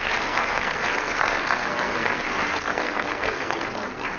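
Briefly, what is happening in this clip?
Theatre audience applauding.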